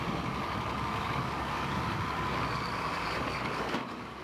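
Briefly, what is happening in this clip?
Ford 8730 tractor's six-cylinder turbo diesel engine running steadily.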